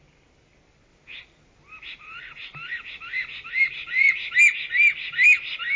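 Black stork singing: a run of arched, whistled notes, about three a second, starting about one and a half seconds in and growing loud.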